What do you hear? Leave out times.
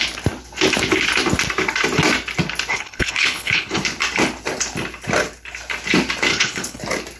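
Dog eating kibble from a slow feeder bowl: a fast, irregular clatter of food and teeth against the bowl, with licking and snuffling, broken by a few short pauses.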